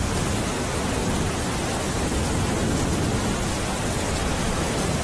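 Soft, steady rain: an even hiss with no distinct drops or rumbles.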